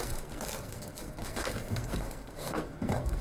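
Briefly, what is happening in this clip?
Clear plastic shrink-wrap being torn off a sealed trading-card hobby box and crinkled in the hands: a run of irregular crackling rustles.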